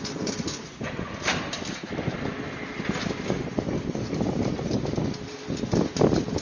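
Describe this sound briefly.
Double-wire chain link fence making machine running as it weaves wire mesh.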